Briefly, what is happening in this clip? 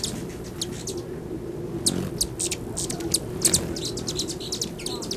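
Hummingbirds at a feeder giving many quick, high chip calls and squeaks over a steady low hum.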